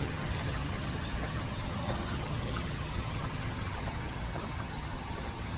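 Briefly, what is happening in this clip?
Steady rush of river water with wind on the microphone.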